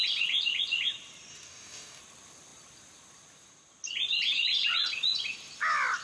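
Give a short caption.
Birds singing.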